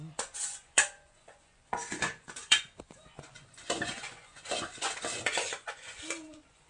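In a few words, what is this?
cutlery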